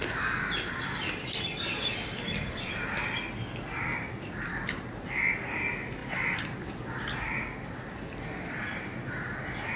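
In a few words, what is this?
chewing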